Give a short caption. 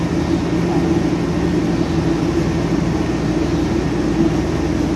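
Steady low machine-like hum with hiss over it, unchanging throughout, with a few faint ticks.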